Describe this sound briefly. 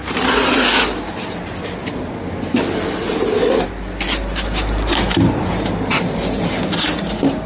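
Foam packing inserts rubbing and rustling against a cardboard box as an Orange Bass Butler pedal is unpacked, with a run of sharp knocks and taps as the pedal and foam are set on a wooden table and handled.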